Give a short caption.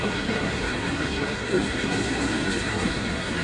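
Empty coal train cars rolling steadily past, a continuous rumble and rattle of wheels on rail with clickety-clack over the joints.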